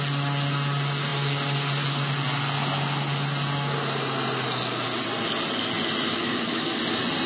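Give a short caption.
Engines of a twin-engine DC-3-type transport plane running on the ground.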